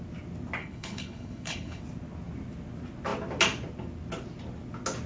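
Scattered sharp clicks and taps of plastic tubing connectors and syringe parts being handled and fitted on a contrast injector, about seven in all, the loudest a little past halfway.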